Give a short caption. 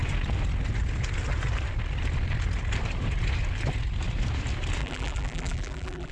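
Wind rumbling on the microphone of a mountain bike descending fast, with tyres crunching over gravel and rocks and many short rattles and knocks from the bike.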